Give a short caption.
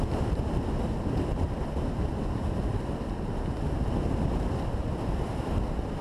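Wind buffeting the microphone of a camera moving fast downhill behind a longboarder: a loud, steady rush with no breaks.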